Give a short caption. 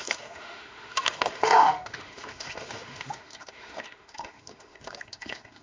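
Water poured from a plastic bottle into a shallow drinking dish, trickling and splashing.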